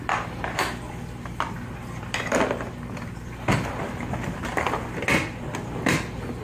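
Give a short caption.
Small plastic toy pieces clicking and clattering against a hard plastic playset case as they are packed away and its hinged panels folded shut: irregular knocks.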